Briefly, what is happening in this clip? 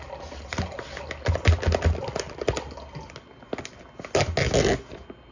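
A large plastic bag of soybean powder handled and rustled, and the powder poured into a glass measuring jug.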